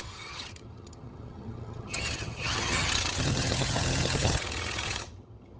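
Milwaukee M18 cordless impact wrench hammering on rusty bolts. A short burst ends just after the start, and a longer run follows from about one and a half to four and a half seconds in. The heavy hammering shows a stubborn, rust-seized bolt.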